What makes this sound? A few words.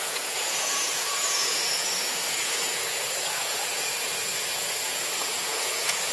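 forest ambience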